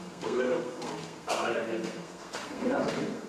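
A man speaking Tamil into a microphone, giving a speech in phrases about a second long with short pauses.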